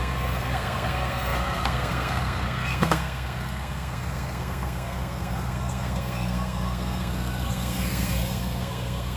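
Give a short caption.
Heavy diesel engine running steadily at an even speed.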